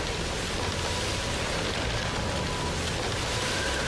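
Storm sound: a steady rushing noise of wind and water with a low rumble underneath.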